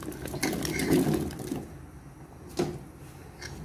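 Cubed radish, carrot and potato pieces tumbling out of a plastic colander and dropping into a pot of boiling dal: a rapid run of clattering and plopping for about the first two seconds, then a single knock nearly three seconds in.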